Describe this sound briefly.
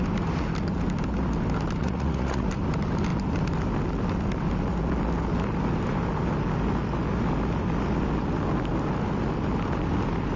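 Motorcycle running steadily on the road while riding, its engine and the wind and road noise making a continuous loud rumble, with many small clicks and knocks over it.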